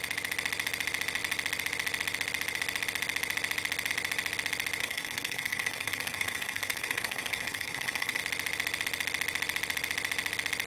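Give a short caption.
Film projector running steadily: an even, fast mechanical rattle that does not change.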